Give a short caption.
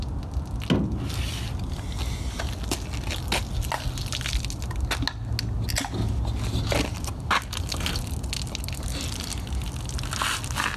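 Aluminium beer cans being handled and crushed, crackling and crunching.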